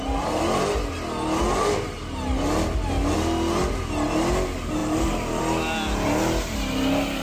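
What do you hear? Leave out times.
Dodge Charger engines held at high revs during burnouts, the pitch wavering as the throttle is worked.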